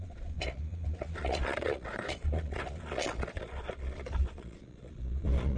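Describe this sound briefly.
Chimney inspection camera scraping and knocking against a sooty flue wall as it is pushed along: irregular scrapes and clicks over low thuds.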